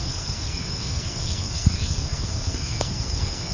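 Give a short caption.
Steady high-pitched drone of insects.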